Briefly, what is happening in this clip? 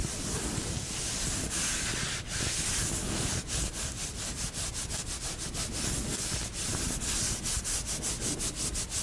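Soft back-scratching sounds for ASMR: continuous scratching and rubbing strokes.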